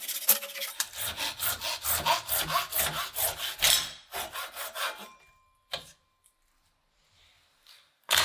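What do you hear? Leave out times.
A hand saw cutting through a PVC pipe, rapid back-and-forth strokes in three long runs separated by short pauses. A few sharp knocks come just before the first run.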